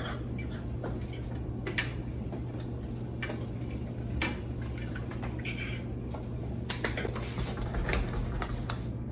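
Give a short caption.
Water poured from a plastic water bottle into a foil roasting pan: faint splashing and scattered plastic clicks and crackles.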